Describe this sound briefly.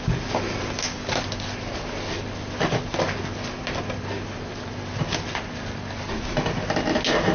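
Knife and hands working a wood pigeon carcass on a table, cutting into the breast cavity to get at the heart: scattered faint clicks and scrapes over a low steady hum.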